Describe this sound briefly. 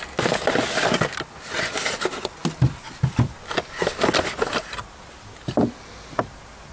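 Cardboard box being opened and unpacked by hand: irregular rustling, scraping and clicks of the card and of the plastic nozzles and hose inside.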